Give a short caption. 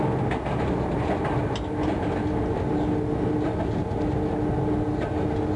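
Train running, heard from inside the locomotive cab: a steady rumble of wheels on track under a constant two-note hum from the locomotive.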